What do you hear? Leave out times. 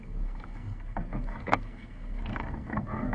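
Paddle strokes splashing into the water and water rushing along the hull of a narrow racing kayak under steady paddling, with a steady low rumble underneath.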